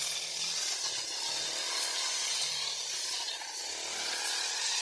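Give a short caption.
Backpack brush cutter's small petrol engine running at high speed while its metal blade cuts green fodder.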